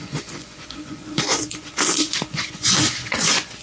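Blue tape being peeled and torn off a 16 oz beer can in a few short, crackly rips, starting after the first second or so.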